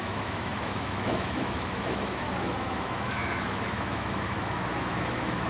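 Siemens Desiro diesel multiple unit moving past along the platform, its diesel engine running steadily under the noise of the train rolling on the rails.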